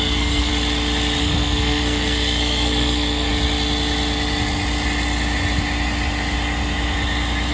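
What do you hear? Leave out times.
Kenworth truck's engine running steadily, driving the hydraulics of an A.R. Williams knuckle boom crane as the boom is folded down, with a steady whine under the engine hum.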